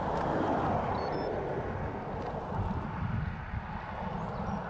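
Wind buffeting and road noise on a bike-mounted action camera's microphone as a road bike climbs a lane: a steady rumbling rush that swells briefly about a second in.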